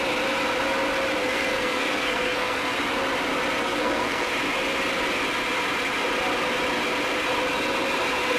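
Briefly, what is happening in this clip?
Steady, unchanging hiss of a television tuned to blank static, with a constant hum running under it.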